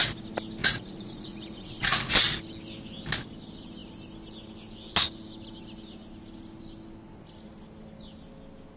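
Sharp metallic clicks and snaps from an Anderson Manufacturing AR-15 rifle being put back together and function-checked. There are about six in the first five seconds, two of them close together about two seconds in and the last at about five seconds.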